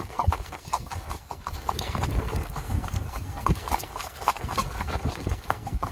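Hoofbeats of a ridden horse moving along a dirt trail, a quick, uneven run of thuds several times a second.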